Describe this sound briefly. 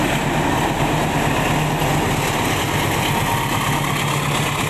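Passenger train rolling over a steel truss railway bridge.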